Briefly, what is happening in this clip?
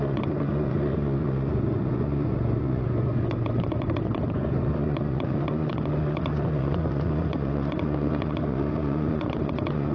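Engine of a vehicle running at low trail speed over packed snow.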